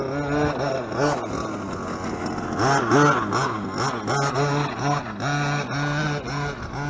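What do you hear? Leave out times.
Zenoah G320 32cc two-stroke engine with a race-ported head, in a 1/5-scale Redcat Rampage RC monster truck, revving up and down again and again as the throttle is worked. The engine note keeps rising and falling in pitch.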